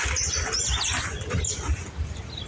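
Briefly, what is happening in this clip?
Small birds chirping.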